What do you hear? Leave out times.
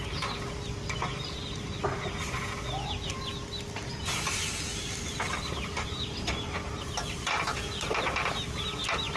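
Chickens clucking.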